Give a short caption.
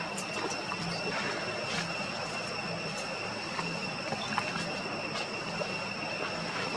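Steady high-pitched insect drone, typical of cicadas, holding two constant tones, with faint scattered clicks and rustles.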